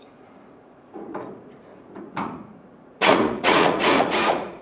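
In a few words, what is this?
air tool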